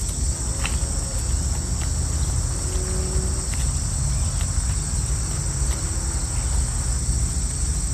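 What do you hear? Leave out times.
Steady summer insect chorus, crickets trilling continuously in high, even bands.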